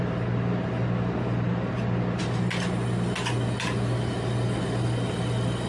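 Metal spatulas scraping and smoothing ice cream across a steel rolled-ice-cream cold plate, over the steady low hum of the plate's refrigeration running. Three sharp clicks of metal on metal come a little before halfway.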